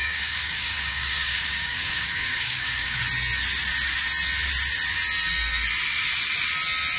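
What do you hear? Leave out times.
MicroTouch Solo rechargeable beard trimmer running against a beard, a steady high-pitched buzz. The trimmer is failing to cut the beard hair.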